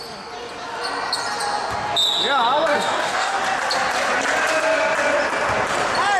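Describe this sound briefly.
Basketball game sounds in a gymnasium: many voices of players and spectators overlapping, with a basketball bouncing on the court.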